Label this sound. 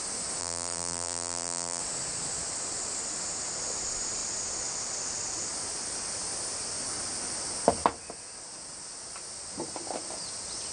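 cricket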